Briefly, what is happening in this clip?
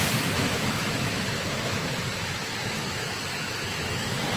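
Atlantic surf washing against sandstone sea cliffs.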